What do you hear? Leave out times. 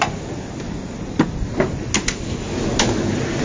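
Irregular sharp knocks and bangs of demolition work on a raised beach-restaurant deck, with workers hammering and prying at the structure.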